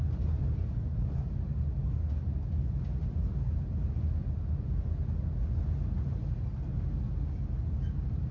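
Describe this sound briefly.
Steady low rumble inside a Caltrain Gallery bilevel passenger car travelling at speed, from the wheels and running gear on the rails.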